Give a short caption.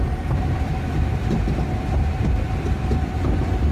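Water-ride boat being carried up a lift hill: the lift conveyor gives a steady clattering rumble with a faint constant whine.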